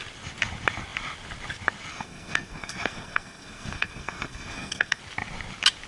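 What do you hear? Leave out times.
Footsteps and trekking-pole tips clicking and scraping on a rocky trail, in sharp irregular clicks.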